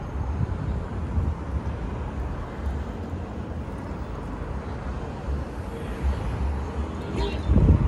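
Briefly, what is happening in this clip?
City street traffic with cars passing close.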